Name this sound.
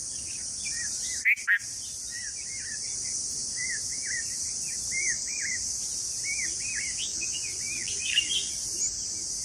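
bird chicks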